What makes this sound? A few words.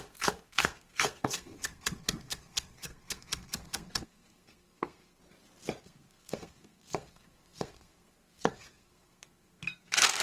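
knife chopping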